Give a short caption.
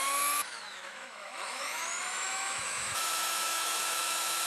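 Corded electric drill boring holes in a metal plate. The motor's whine sags in pitch each time the bit bites into the metal and climbs back as the load eases, several times over.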